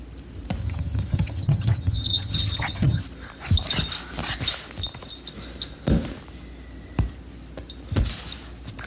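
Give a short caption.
A small dog romping on a bed, with its collar tags jingling in short bursts and scattered sharp thumps and clicks as it moves about.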